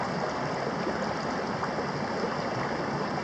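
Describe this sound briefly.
Small rocky creek running over stones: a steady, unbroken sound of flowing water.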